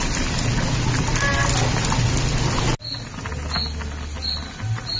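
A pot simmering over the fire, a steady hiss with small crackles and pops. After a cut about three seconds in, it is quieter, with a high chirp repeating about every three-quarters of a second over a low steady hum.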